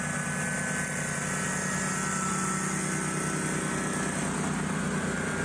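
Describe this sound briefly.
Small gasoline lawn-mower engine running steadily at one constant speed.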